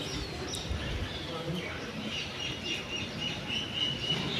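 Small birds chirping faintly over low outdoor background noise, with a few short chirps near the start and a longer twittering run in the middle.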